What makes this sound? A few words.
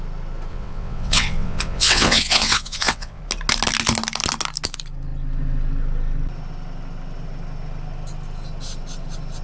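object crushing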